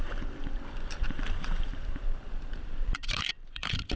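Splashing of a striped bass thrashing at the water's surface as it is grabbed by the lip and lifted out. It comes as a few short, loud bursts starting about three seconds in, after a quieter stretch of water noise.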